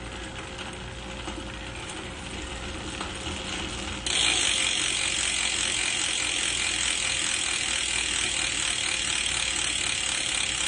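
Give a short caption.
MOB mountain-bike rear hub freewheeling: the pawls click so fast that they merge into a continuous ratcheting buzz.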